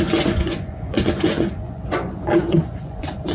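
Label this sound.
sewing machine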